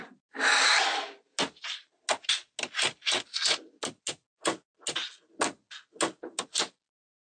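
Small magnetic balls clicking as pieces snap together, a run of sharp separate clicks about two a second, with a brief rattling rush about half a second in.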